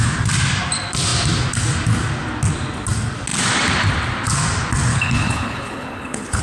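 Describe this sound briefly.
Volleyballs being bumped off forearms and bouncing on a sports hall floor: many sharp slaps and thuds at uneven intervals, echoing in the hall.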